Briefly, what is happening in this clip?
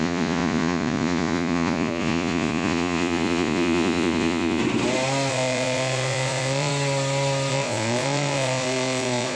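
An engine runs with a rapid low throb.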